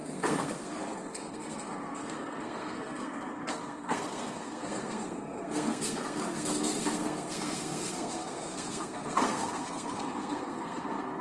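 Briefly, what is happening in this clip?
Iron karahi blank spinning on a metal-spinning machine, with steel rollers pressed against its face: a steady metal-on-metal grinding rasp broken by many sharp clicks and scrapes.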